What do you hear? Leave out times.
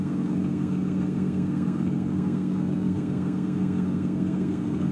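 Steady low mechanical hum.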